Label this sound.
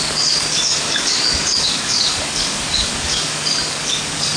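bird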